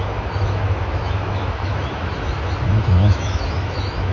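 Outdoor ambience: small birds chirping again and again over a steady rushing noise, with a short low gust of wind on the microphone about three seconds in. The sound cuts off abruptly near the end.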